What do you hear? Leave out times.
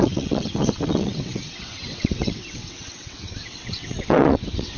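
Wind buffeting the microphone in two gusts.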